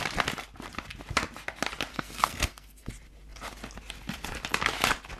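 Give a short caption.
Thin brown paper envelope being torn open and crumpled by hand: irregular ripping, crinkling and rustling of paper, in spurts with short pauses.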